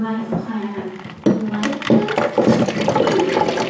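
A knock about one and a half seconds in, then chilled coffee pouring from a metal cocktail shaker into a glass jar.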